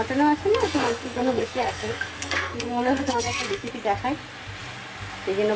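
Spice-coated mutton pieces sizzling as they fry in a pot, stirred and turned with a spatula that scrapes against the pan.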